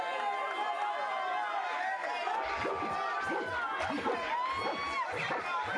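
A crowd of children and adults cheering and shouting in reaction to a battle-rap line, many voices overlapping with high whoops that rise and fall in pitch.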